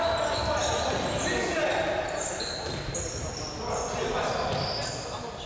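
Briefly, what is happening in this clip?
Futsal players' shouts mixed with the thuds of the ball being kicked and bouncing on a hard indoor court, echoing in a large sports hall.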